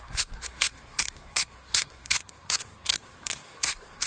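Himalayan sea salt grinder being twisted, a rhythmic ratcheting crunch of about two and a half grinding strokes a second as salt is ground.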